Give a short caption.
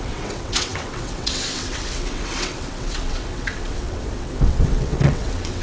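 Origami paper being folded and creased by hand against a table: scattered soft crackles and taps of the paper.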